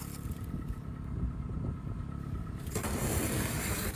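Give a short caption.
Plastic ice scraper with a toothed blade scraping snow and ice off a car's window glass in quick repeated strokes.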